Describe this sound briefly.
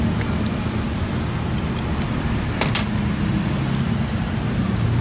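A few sharp metal clicks from hand tools and brake parts on a scooter's front disc brake caliper.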